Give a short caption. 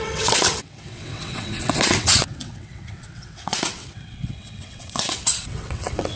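Cricket bat striking balls in a practice net.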